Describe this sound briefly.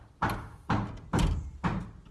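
Nail gun firing in quick succession, driving nails into a wooden stud.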